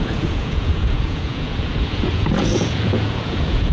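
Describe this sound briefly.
Wind buffeting the microphone in uneven gusts over a choppy sea around a kayak.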